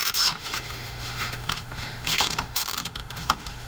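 Nylon cable tie being pulled through its lock around a wiring bundle, giving irregular short scratchy zips, with fingers rubbing on the plastic and wires.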